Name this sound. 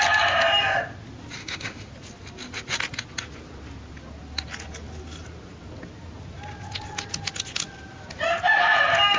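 rooster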